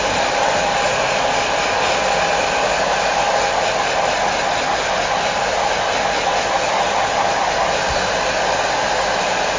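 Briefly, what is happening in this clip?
Handheld hair dryer running steadily.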